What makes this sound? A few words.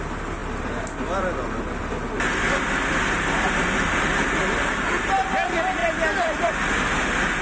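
voices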